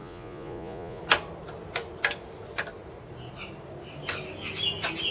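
Scattered sharp metallic clicks and taps as the clamped aluminium headstand casting and its locking-plier clamps are shifted by hand during alignment, with a short high chirping sound about four and a half seconds in.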